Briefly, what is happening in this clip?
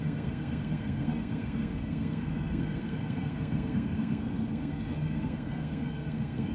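Freight cars loaded with containers rolling past at close range: a steady rumble of steel wheels on the rails, with occasional clicks as the wheels pass over rail joints.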